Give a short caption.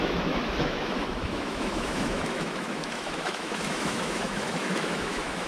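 Small sea waves washing against a rocky shore, a steady hiss of surf.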